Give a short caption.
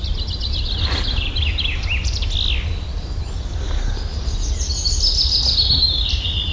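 Small songbirds singing in quick chattering and trilled phrases, over a steady low rumble of wind on the microphone.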